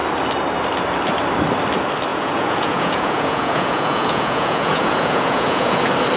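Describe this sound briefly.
MARC Siemens SC-44 Charger diesel locomotive and its bilevel coaches approaching and passing, a steady rumble of engine and wheels on rail that grows steadily louder. A thin high whine runs over it.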